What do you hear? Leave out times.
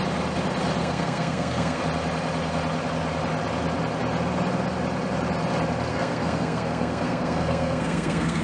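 Heavy military vehicle diesel engines idling, a steady low drone whose pitch and character change abruptly several times.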